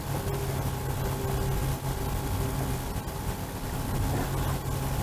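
Steady low mechanical hum, like an engine running, under outdoor background noise, with a short thud about four seconds in.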